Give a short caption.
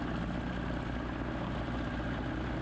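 Landini Trekker 85 crawler tractor's Perkins diesel engine running steadily under load as it pulls a field roller.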